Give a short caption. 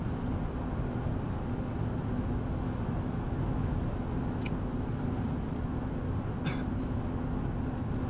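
Steady road noise of a car driving at speed: an even rumble of tyres and engine with a low steady hum.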